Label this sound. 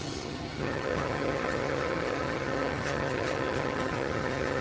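machining centre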